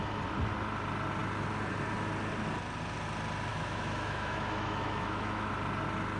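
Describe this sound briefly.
Portable open-frame generator engine running at a steady speed, heard close up.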